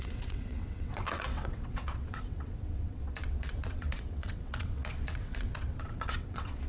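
Keypad buttons of a desk telephone pressed one after another to dial, about a dozen quick light clicks, after a short clatter of handling about a second in as the handset is picked up.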